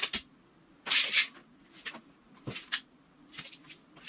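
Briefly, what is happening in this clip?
Light, scattered clicks and scrapes of a steel tape measure and a pencil being handled against a wooden frame while measuring and marking.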